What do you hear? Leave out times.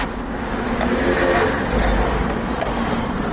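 Small sharp metal clicks, about five spread out, from a screwdriver and loosened screws on a motorcycle carburettor's diaphragm cover, over a steady low hum.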